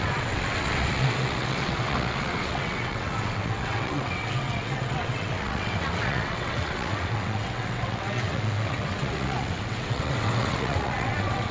Ziyou Rd., Banqiao Dist., New Taipei City - Traditional markets